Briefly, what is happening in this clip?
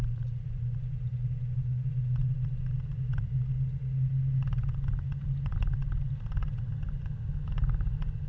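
Steady low engine and road rumble heard from inside a car's cabin as it drives slowly along a rough forest road.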